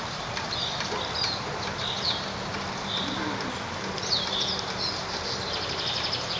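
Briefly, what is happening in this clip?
A chorus of small songbirds: many short, high chirps and trills from several birds at once, going on without a break over a steady background hiss.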